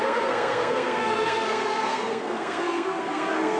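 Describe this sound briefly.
A field of modlite race cars running together around a dirt oval: many engines at once, their overlapping notes rising and falling as the cars accelerate and lift through the turns.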